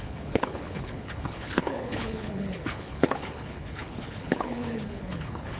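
Tennis rally: sharp racket strikes on the ball, a little more than once a second. After alternate strikes comes a short grunt from the hitting player, falling in pitch.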